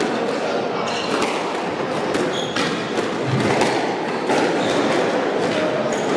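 Squash ball being struck by racquets and hitting the court walls, a series of sharp knocks at uneven intervals, with short squeaks of court shoes on the wooden floor.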